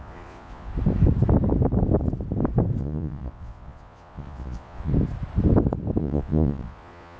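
Wind buffeting the microphone in two long stretches of low rumbling noise, with footsteps on grass.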